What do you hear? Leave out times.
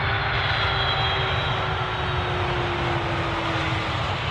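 Boeing 757-200 airliner on final approach, its jet engines' whine and rushing noise growing steadily louder as it nears.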